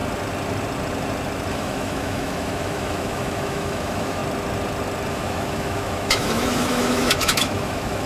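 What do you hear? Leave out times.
Steady simulated engine and airflow noise in a Boeing 737 full flight simulator cockpit, with faint steady hums.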